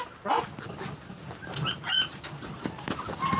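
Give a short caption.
Newborn Shih Tzu puppies squeaking and whimpering in short, high cries, about half a dozen of them.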